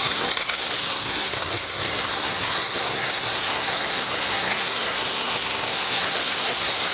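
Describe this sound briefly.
O gauge model trains rolling on three-rail metal track, a steady rolling din, over the murmur of a crowded hall.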